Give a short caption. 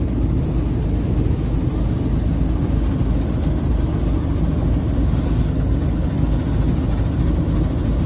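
Sampo-Rosenlew 2055 combine harvester running steadily as it cuts and threshes barley: a constant low engine drone with the machine's rushing mechanical noise over it.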